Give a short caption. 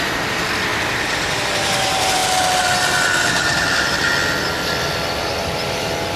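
Distant Boeing 777-200ER's Rolls-Royce Trent engines at takeoff power: a steady rumble with a faint whine, growing slightly louder as the jet rolls down the runway toward the listener.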